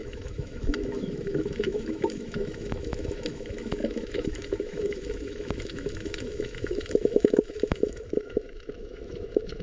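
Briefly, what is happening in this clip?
Muffled underwater sound recorded while swimming over a coral reef.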